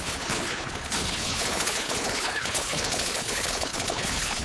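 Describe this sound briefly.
Massed gunfire from many guns firing at once, shots overlapping without a break, with a few short whines rising and falling among them.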